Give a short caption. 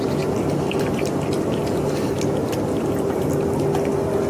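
Two cats eating dry kibble from a plastic tub.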